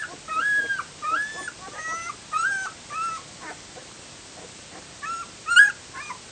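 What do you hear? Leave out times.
Ten-day-old puppies whimpering and squeaking.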